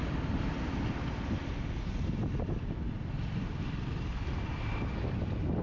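Steady rumble of wind on the microphone over the running engine of a small motor scooter riding in traffic.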